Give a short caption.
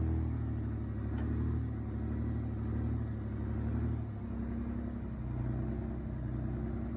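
Diesel engine of heavy earthmoving machinery running steadily.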